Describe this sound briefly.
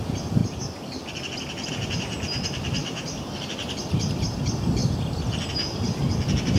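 Small songbirds singing fast, rattling trills, several at once at different pitches.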